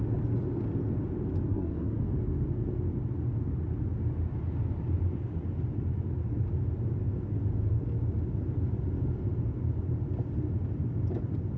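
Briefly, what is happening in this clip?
Car engine and road noise heard from inside the cabin while driving: a steady low rumble.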